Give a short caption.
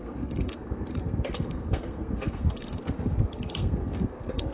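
Scalpel blade scraping the inside of a plastic action figure's collar, shaving away plastic in short, irregular strokes: a scatter of small scratches and clicks over the low rustle of fingers handling the figure.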